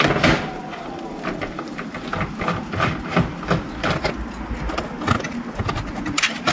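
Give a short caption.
Scattered small clicks and taps of hands and a screwdriver working on a microwave control board in its metal tray, as wire connectors are unplugged one at a time.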